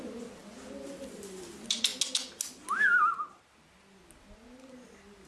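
Racing pigeons cooing repeatedly, low coos that rise and fall. About one and a half seconds in comes a quick run of sharp clicks, then a short rising, wavering whistle, the loudest sounds here.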